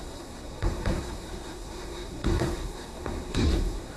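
Writing: a handful of sharp taps and short scratches of a writing tool. The loudest two come about two and a half and three and a half seconds in.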